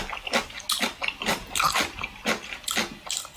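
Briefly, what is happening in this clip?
Kimchi being chewed: wet, crunchy chewing and mouth smacks, a quick irregular series of sharp clicks.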